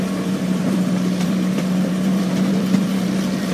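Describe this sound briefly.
A 1/3-scale park railroad train running along its track.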